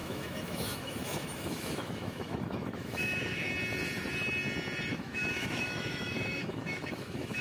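A vehicle horn honking from about three seconds in: one long blast of about two seconds, then several shorter ones, stopping shortly before the end. Underneath, steady wind rush and road noise from riding in a moving vehicle.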